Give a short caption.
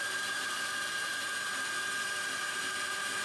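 Laguna bandsaw resawing a wide board on edge.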